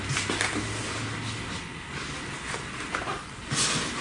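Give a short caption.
Packaging and boxed accessories being handled by hand: rustling with a few sharp knocks and taps.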